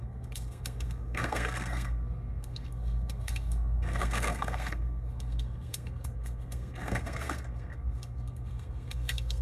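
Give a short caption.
9mm cartridges being pushed one by one into a 15-round pistol magazine.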